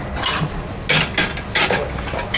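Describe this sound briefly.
Steel wire racks and metal poles clinking and rattling against one another in irregular knocks as they are slid into a fabric storage bag.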